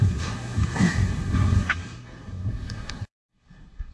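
A man's whooping, laughing call over low rumbling noise, cut off abruptly about three seconds in.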